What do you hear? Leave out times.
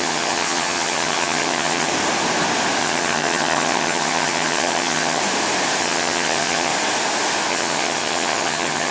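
Ocean surf breaking and washing up a sandy beach: a steady rush of water noise.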